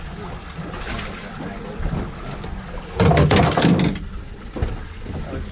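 Wind and water noise on an open boat at sea while a fish is reeled in. A loud, rough burst of noise about two and a half seconds in lasts about a second.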